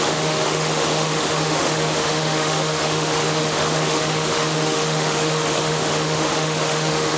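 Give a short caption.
Coffee dry-mill processing machinery running: a steady mechanical din with a pulsing low hum.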